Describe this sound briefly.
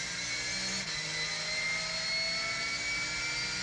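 Porsche 911 GT3 Cup race car's flat-six engine at speed, heard from inside the cockpit.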